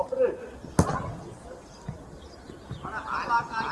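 A football kicked once on an artificial pitch, a sharp thud about a second in, amid brief shouts from players and coaches, with one longer high shout near the end.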